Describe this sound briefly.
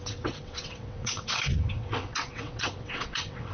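Close-up eating noises: chewing with a full mouth, and irregular sharp clicks and crunches as cooked crab shell is cracked and picked apart by hand.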